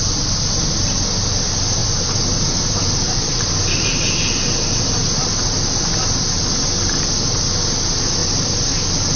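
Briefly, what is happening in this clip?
Steady high-pitched hiss of outdoor ambience.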